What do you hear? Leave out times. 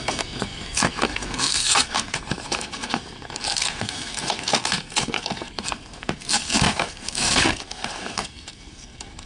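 Cardboard-and-plastic toy packaging being torn open and handled: repeated ripping of the cardboard and crinkling, clicking plastic blister trays.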